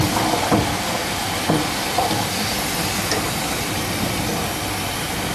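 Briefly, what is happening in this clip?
Pieces of boiled cassava (mogo) deep-frying in hot oil in a frying pan, with a steady sizzle.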